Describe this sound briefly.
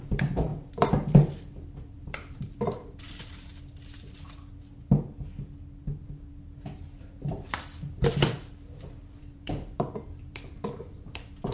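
Dark chocolate bar being unwrapped from its aluminium foil and broken up into a ceramic bowl.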